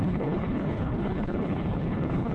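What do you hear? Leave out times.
Loud, steady rush of wind and electric motor and propeller noise from a small FPV aircraft, picked up by its onboard microphone.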